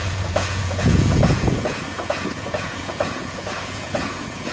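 Steam locomotive moving slowly, with regular clicks about twice a second from its wheels and running gear and a loud low rumble about a second in.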